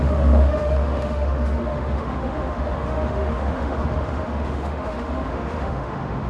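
Steady hum and low rumble of tunnel-site machinery. The rumble eases off about one and a half seconds in, and a few faint clicks sound over it.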